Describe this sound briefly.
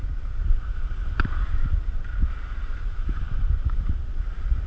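Wind rushing over an action camera's microphone as randonnée skis run downhill, hissing and scraping over wind-packed snow, with a few sharp clicks.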